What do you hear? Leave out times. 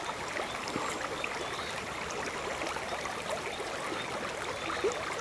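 Shallow river water running over stones: a steady, even rushing babble.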